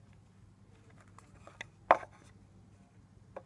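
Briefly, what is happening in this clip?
Knocks and clicks of machine parts being handled as the spindle is taken off a home-built CNC carriage and a block is fitted in its place.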